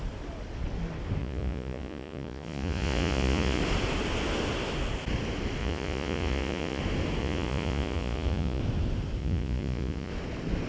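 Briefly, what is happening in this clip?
Small waves breaking and washing up a sandy beach, the rush of water swelling and easing several times, with wind buffeting the microphone.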